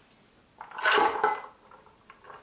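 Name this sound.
vegetable chopper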